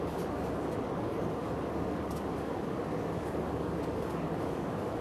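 Steady cabin noise of an Airbus A320 in cruise: the even, low rush of airflow and engines heard from inside the cabin.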